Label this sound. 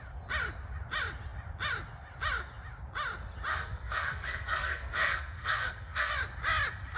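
crow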